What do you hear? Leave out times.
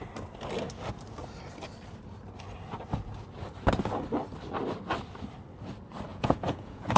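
A stiff rubber floor mat with a plastic core being worked into a car's front footwell. It scrapes and rustles against the carpet and trim in irregular stretches, with several sharper knocks.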